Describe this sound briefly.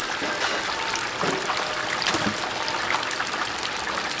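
Chicken deep-frying in hot oil: a steady sizzle and bubble.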